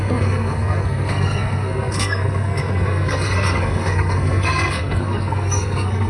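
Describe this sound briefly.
Caterpillar 320CL excavator's six-cylinder diesel engine running steadily with a deep hum as the machine swings its boom and house and turns on its tracks.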